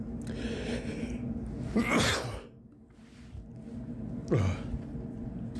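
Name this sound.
sneeze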